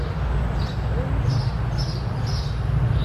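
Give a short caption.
Low, steady diesel engine rumble from a train pulling away.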